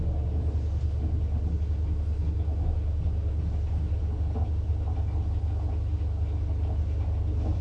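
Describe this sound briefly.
1963 Kone elevator car travelling down its shaft: a steady low hum and rumble of the running lift, with light clicks now and then.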